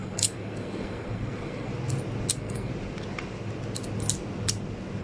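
Light metallic clicks of steel disc-spring washers clinking against each other as they are slid by hand onto the brass piston stem of a PCP air rifle regulator, in pairs facing alternate ways to set the regulated pressure. About half a dozen sharp, separate ticks over a faint steady hum.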